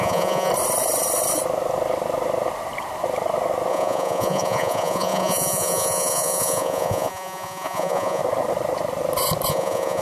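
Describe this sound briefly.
A scuba diver breathing through a regulator underwater.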